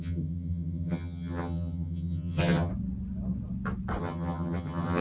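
Aluminium foil food wrapping crinkling and rustling as it is handled, with a sharper crackle about two and a half seconds in and a longer stretch of crinkling near the end.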